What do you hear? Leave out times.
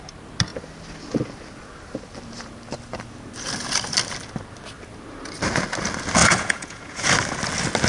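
Intermittent scrapes, rustles and small knocks of hands working with objects.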